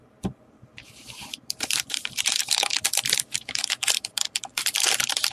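Foil trading-card pack wrapper being torn open by hand. It starts with a short hiss, then crinkles in dense rapid crackles from about two seconds in.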